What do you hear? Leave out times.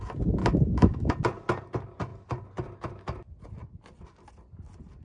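Kitchen knife chopping garlic and anchovy on a thin plastic cutting board.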